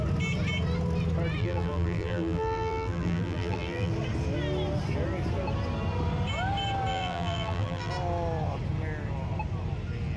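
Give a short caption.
Decorated parade cars driving slowly past with a steady low engine rumble, and car horns tooting briefly several times. Spectators' voices can be heard around them.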